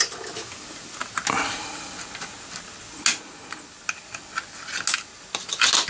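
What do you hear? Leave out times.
Scattered small clicks and taps of multimeter probe tips and a coin-cell CMOS battery being handled on a motherboard, with light rustling between them.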